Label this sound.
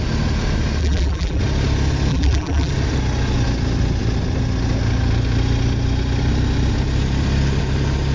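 motorcycle engine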